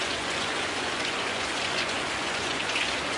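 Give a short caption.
Steady rain falling on window glass: an even hiss of rain with many small, sharp drop ticks scattered throughout.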